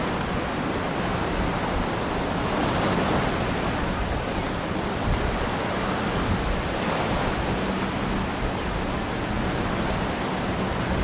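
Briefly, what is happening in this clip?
Sea surf washing steadily onto the beach, with wind on the microphone and a few brief low thumps.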